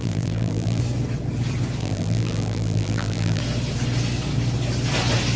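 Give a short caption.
Thin stream of melted clarified butter trickling from a stainless steel saucepan into a ceramic bowl over a steady low hum.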